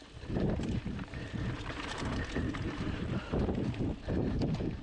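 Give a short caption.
Wind buffeting the camera's microphone over the rattle and crunch of a Specialized Rockhopper 29er mountain bike rolling fast over a dirt trail, with many small knocks and clatters. The loudness surges and drops as the bike speeds up and slows.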